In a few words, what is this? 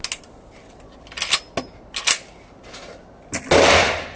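rifle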